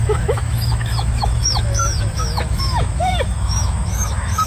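A dog whining and yipping: a rapid string of short, high rising-and-falling cries, over a steady low rumble.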